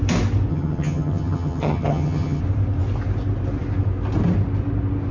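Beaten eggs sizzling faintly in butter in a nonstick skillet on an electric stovetop, over a steady low hum, with about five light clicks and taps; the loudest tap comes near the end.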